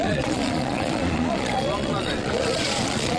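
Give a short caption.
Several men's voices talking over one another in the background.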